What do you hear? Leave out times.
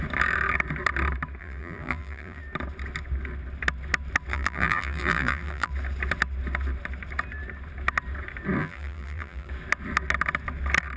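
Airflow rushing over a camera mounted on a hang glider in flight: steady wind noise with a low buffeting rumble.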